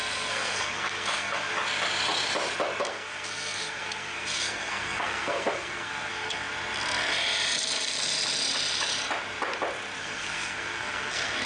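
Hand turning of an oak spindle on a lathe: a chisel cuts along the spinning wood with an uneven scraping hiss of shavings and small knocks, over the steady hum of the lathe motor. The cutting swells loudest about two-thirds of the way through.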